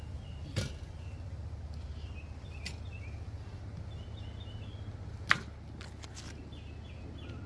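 Birds chirping in short repeated phrases over a steady low rumble, with two sharp knocks, one about half a second in and one past the middle.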